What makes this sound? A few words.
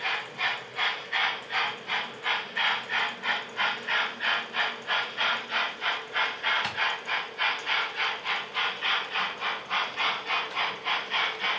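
model locomotive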